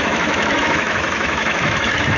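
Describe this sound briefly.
Ghazi tractor's diesel engine running loud and close.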